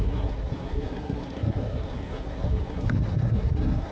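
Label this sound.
wind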